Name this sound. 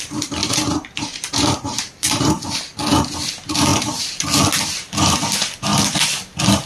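scissors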